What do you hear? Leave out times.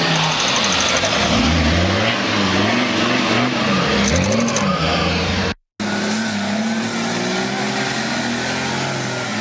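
Off-road trial 4x4 engines revving hard under load while climbing steep muddy slopes, pitch swinging up and down again and again with the throttle. The engine sound changes abruptly a few times as one vehicle gives way to another.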